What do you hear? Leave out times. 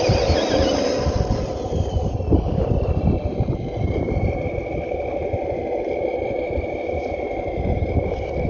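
Electric motor and gear drive of an RC truck whining as it tows another RC truck on a rope.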